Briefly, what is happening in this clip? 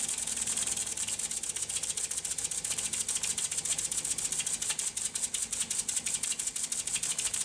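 Small model steam engine with two cylinders running fast: a rapid, even clatter of piston strokes over a steady hiss.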